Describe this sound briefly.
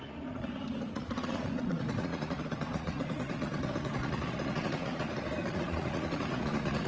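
Motorcycle engines in a well-of-death show being revved again and again, rising and falling.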